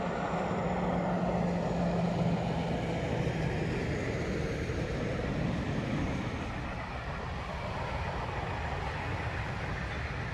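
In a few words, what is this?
freight train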